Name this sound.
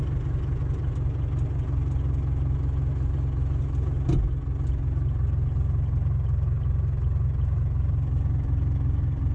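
tractor engine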